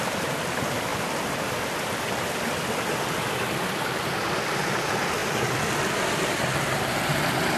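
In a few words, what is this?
creek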